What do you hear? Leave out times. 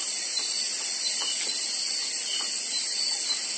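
Insects trilling in a steady, high-pitched chorus, with a few faint ticks.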